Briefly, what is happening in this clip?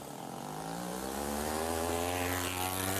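Homelite 42cc two-stroke chainsaw engine driving a homemade stand-up scooter, revving up and easing off over and over.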